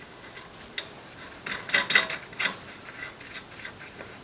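Clinks, scrapes and a short burst of metallic clanks about two seconds in, from the steel steering knuckle and its hardware being fitted by hand onto the front suspension's lower control arm.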